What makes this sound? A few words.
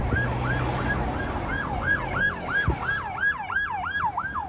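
ambulance siren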